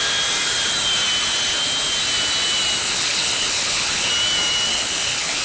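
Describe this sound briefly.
Milwaukee cordless circular saw cutting through a thick board of coigüe wood.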